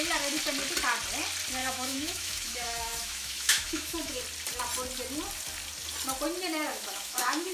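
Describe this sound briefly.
Breaded chicken schnitzel sizzling in hot oil in a frying pan, with clicks and scrapes from a wooden spatula stirring in the pan. A wordless tune runs on over the sizzle.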